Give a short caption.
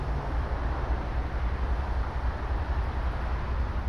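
Diesel-electric freight locomotives running in a rail yard: a steady low engine rumble.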